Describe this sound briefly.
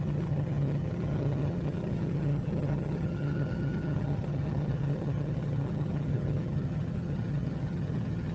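Boeing B-29 Superfortress's Wright R-3350 18-cylinder radial engines running at low power, propellers turning, in a steady heavy drone.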